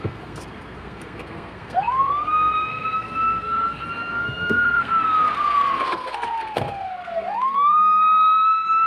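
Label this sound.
siren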